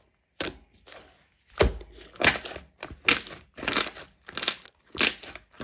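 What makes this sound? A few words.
slime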